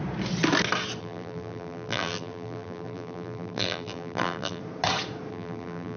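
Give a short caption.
Kitchen clatter of utensils and containers knocking on a work counter during crepe making: about seven sharp clinks and knocks.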